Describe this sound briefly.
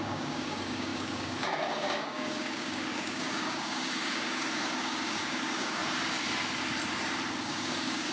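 Vegetables frying in a steel kadai on a gas stove.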